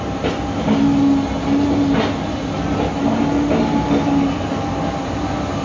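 Volvo crawler excavator's diesel engine and hydraulics running under load as it digs soil, with a humming tone that comes and goes. A few short knocks as the bucket scrapes through soil and stones, the sharpest about two seconds in.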